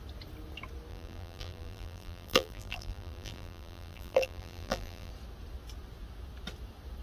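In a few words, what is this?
quenching blade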